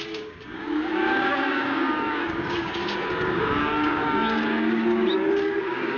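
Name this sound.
cattle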